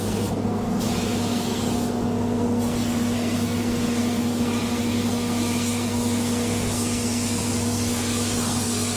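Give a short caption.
Gravity-feed paint spray gun hissing with compressed air as solvent base coat is sprayed onto a car bonnet.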